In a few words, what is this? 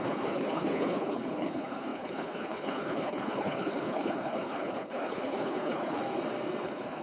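passenger train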